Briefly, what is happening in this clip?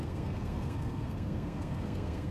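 Steady low rumble of a vehicle driving on a snow-covered highway: tyre and wind noise.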